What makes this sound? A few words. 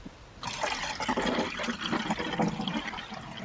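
water pouring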